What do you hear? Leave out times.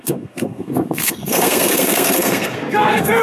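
7.62 mm M240B machine guns firing.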